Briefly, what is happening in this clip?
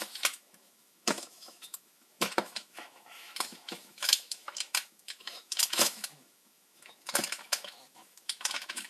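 Plastic wrapper of a block of Fimo polymer clay crinkling and crackling in irregular bursts with short pauses as it is worked open by hand.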